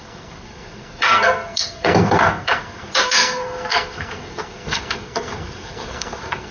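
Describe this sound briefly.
Hand tools working bolts and nuts on a steel jerry can: many sharp metallic clicks and knocks.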